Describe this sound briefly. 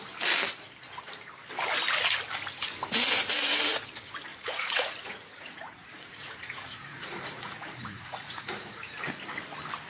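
Water splashing in shallow floodwater.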